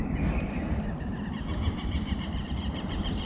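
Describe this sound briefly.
Insects such as crickets chirring in a steady, high continuous chorus.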